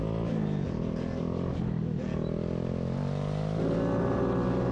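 Several motorcycle engines running at steady throttle, with shifts in pitch, growing louder about four seconds in.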